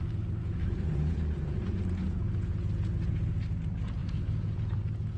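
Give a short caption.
A vehicle on the move: a steady low engine drone with road noise.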